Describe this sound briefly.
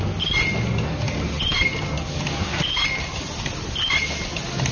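Automatic face-mask earloop welding machine running in its working cycle.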